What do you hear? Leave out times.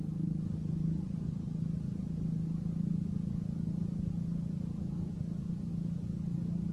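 A motor vehicle engine running with a low, steady rumble.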